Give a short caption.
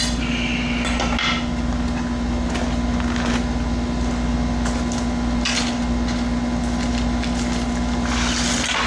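Scattered short clatters and knocks of tools and scraps being handled, a few at a time, over a steady background hum.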